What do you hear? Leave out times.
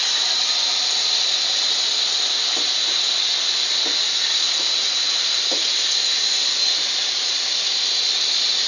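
A steady, even hiss with a thin high tone running through it, and a few faint clicks.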